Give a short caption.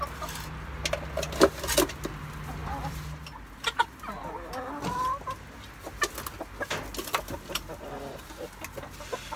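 Chickens clucking in a coop, a flock of hens with a rooster, with scattered knocks and scuffs among the calls.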